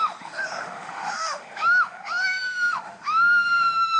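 A person screaming in a staged attack: a few short shrieks, then two long, high screams of about a second each.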